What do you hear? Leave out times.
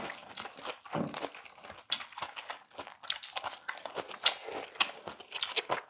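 People chewing mouthfuls of bibimbap, picked up close by clip-on microphones: dense, irregular wet clicks and crunches of chewing, with chopsticks clicking against stainless steel bowls.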